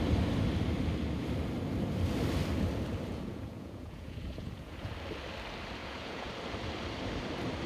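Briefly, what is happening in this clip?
Ocean surf breaking and washing over a rocky shore in slow surges, with wind on the microphone.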